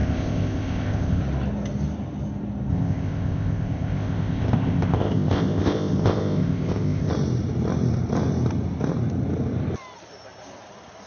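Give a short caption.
A 6x6 Dakar rally race truck's engine running hard under load as the truck drives past on dirt, loud and continuous across several shots, with pitch changing in steps.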